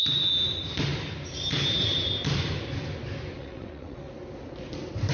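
Basketball being dribbled: five sharp bounces about two-thirds of a second apart, with two brief high squeaks among them, then a pause and a louder bounce near the end.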